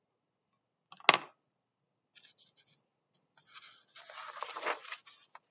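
A single sharp click about a second in, then faint scratchy rubbing and a longer rustle of a paper worksheet being slid and handled.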